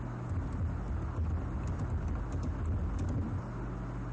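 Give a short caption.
Steady, loud background hiss with a strong low hum, and a few faint clicks now and then.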